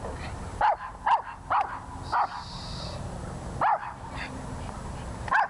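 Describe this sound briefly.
A small dog, a Pomeranian, barking in short, sharp yaps: a quick run of three.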